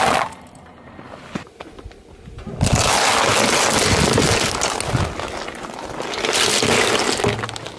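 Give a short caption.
A car tyre crushing a tray of raw eggs in their pulp carton: several separate loud stretches of crackling and squashing, each starting and stopping sharply.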